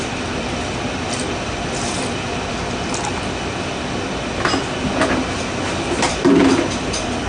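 A few clinks and knocks of kitchenware on a stainless steel mixer jar over a steady hiss. The loudest is a single sharp knock about six seconds in.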